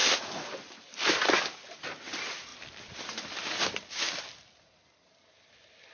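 Dry twigs and brush rustling and scraping as someone pushes through them on foot, in several irregular bursts that die away about five seconds in.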